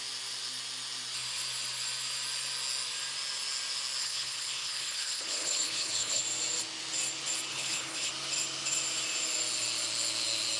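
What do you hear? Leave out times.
Angle grinder with a wire cup brush spinning against a metal bicycle frame tube, scrubbing the paint off it: a steady hiss over the motor's hum.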